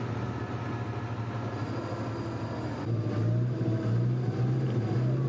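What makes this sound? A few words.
car engine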